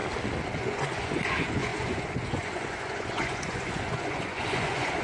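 Pool water splashing and rushing as a dolphin tows swimmers holding its fin through the water, a steady churning noise.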